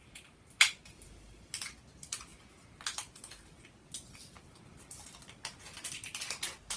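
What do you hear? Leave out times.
Packaging around a roll of washi tape being opened by hand: irregular small crackles and clicks of plastic wrapping.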